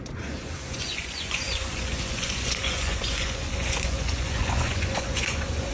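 White foam fizzing out of the neck of an upturned plastic bottle: a steady crackling hiss with many small scattered pops.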